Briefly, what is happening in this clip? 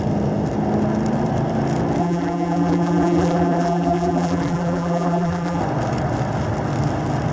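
2017 Camaro SS 1LE's 6.2-litre V8 running steadily at part throttle around 3,000 rpm, heard from inside the cabin, its pitch rising and falling gently a few times. Under it is a steady hiss of tyres and spray on the wet track.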